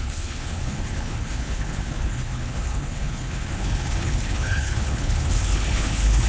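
Street traffic: car engines idling in a queue at a traffic light, then pulling away, the low rumble growing louder in the second half.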